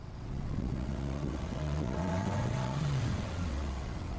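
Subaru Impreza WRX STi (GDB) 2.0-litre turbocharged flat-four revved once in neutral through its exhaust. The revs climb over about two seconds, peak a little past the middle, then fall back toward idle.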